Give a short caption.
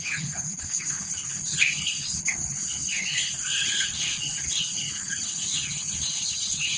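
Outdoor ambience: many short bird chirps over a steady high-pitched insect drone, with scattered sharp clicks.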